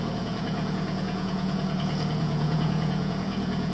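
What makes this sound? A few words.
boat engine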